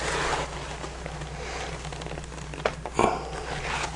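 Hands rustling and handling pieces of bark-tanned deer hide, with a small click and then a louder scuff about three seconds in, over a steady low hum.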